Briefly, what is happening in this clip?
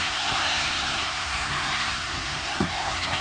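Hot chicken curry sizzling as a bowlful of cut bottle gourd is tipped into the pot.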